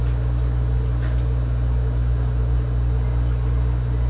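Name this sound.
caulking gun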